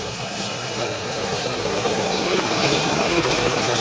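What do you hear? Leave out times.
GE CC206 diesel-electric locomotive running light past at close range on shunting duty.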